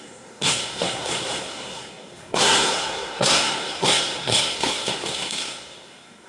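Loaded barbell with bumper plates dropped onto rubber gym flooring. It lands with one loud bang about two and a half seconds in, then bounces and rattles several more times at shortening gaps until it settles. A smaller thump comes just before, near the start.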